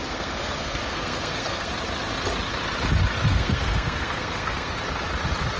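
Houses burning close by: a steady rushing noise from the fire with faint scattered crackles. Low rumbling buffets come in about three seconds in and again near the end.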